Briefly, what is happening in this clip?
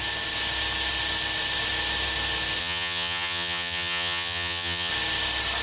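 A machine's electric motor running steadily, with a constant whine of several fixed tones over a hiss.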